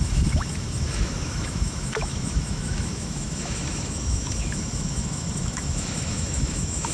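Wind rumbling on the microphone at the edge of a pond, with a few small sharp pops and splashes as fish take floating food pellets at the surface.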